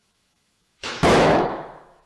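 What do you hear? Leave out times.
An arrow shot from a bow and striking a foam block archery target.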